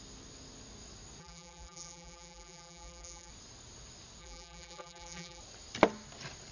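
Insects chirring steadily in a high, even band, with a single sharp click a little before the end.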